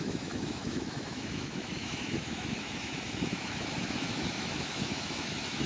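Wind buffeting the microphone outdoors: a steady, fluttering low rumble with a faint hiss above it.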